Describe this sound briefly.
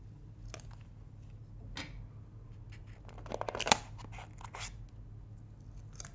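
Clear plastic packaging of a new iPod touch being handled as the player is pried out of its tray: faint scattered clicks and crackles of stiff plastic.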